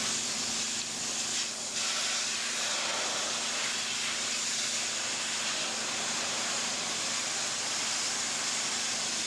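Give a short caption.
Densin high-pressure washer jet spraying water onto metal grating: a steady hiss of spray, its texture shifting a little as the jet moves over the bars, over a steady low hum.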